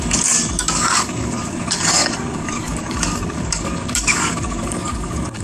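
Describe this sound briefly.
Metal tongs and a spatula clinking and scraping against a wok as pieces of fried fish are turned in thick chilli sambal, with a few louder clinks now and then over a steady low background noise.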